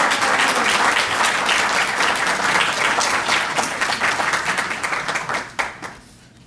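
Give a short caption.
Audience applauding.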